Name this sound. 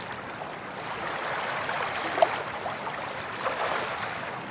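ocean waves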